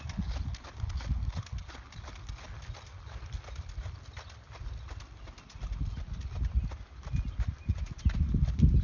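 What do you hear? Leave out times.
Hoofbeats of a ridden horse cantering around a sand-and-dirt arena.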